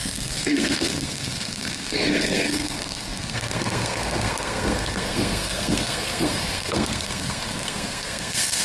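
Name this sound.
frying rice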